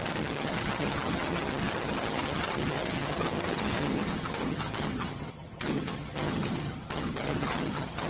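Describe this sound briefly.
Firecrackers packed inside a burning Ravana effigy going off in a rapid, unbroken run of bangs.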